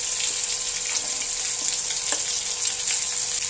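Pointed gourd pieces frying in hot mustard oil in a kadhai: a steady sizzle with small crackles as a steel spoon scoops them out, and a light knock of the spoon against the pan about two seconds in.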